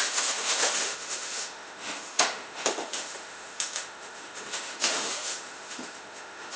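Pocket knife slitting the packing tape along the seams of a cardboard box: irregular scratchy scrapes and light clicks as the blade is drawn along the cardboard.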